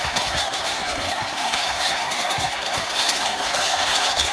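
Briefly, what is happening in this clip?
A steady engine-like mechanical drone, with irregular low thumps throughout.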